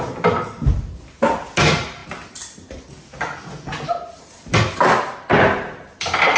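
An irregular string of knocks and clunks from the doors of a wooden toy kitchen's cupboards opening and shutting and play-food toys being put away.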